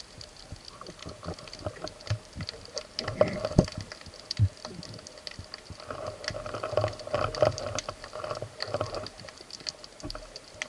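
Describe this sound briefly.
Underwater sound through a speargun-mounted camera: dense, irregular crackling clicks throughout.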